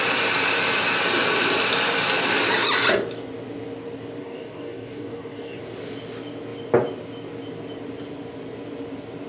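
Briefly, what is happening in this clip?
Bathroom sink tap running full, water pouring and splashing over a toy pony's hair held under it, with a steady whine in the hiss.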